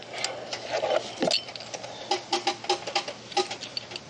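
Light metal clicks and clinks of hand tools and the pulley puller being handled, with one deeper knock about one and a half seconds in and a run of evenly spaced ticks, about four a second, a little after the middle.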